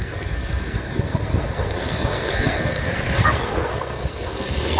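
Low steady rumble of city traffic and wind on the microphone, with a short high yelp from a street dog about three and a half seconds in and another near the end.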